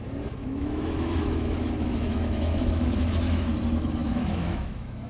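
Formula Offroad buggy's engine at high revs while it climbs a steep dirt hill with its wheels spinning and throwing dirt. The engine note rises slightly and holds for about four seconds, then drops off near the end.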